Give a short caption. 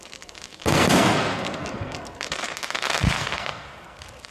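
Aerial firework shells bursting.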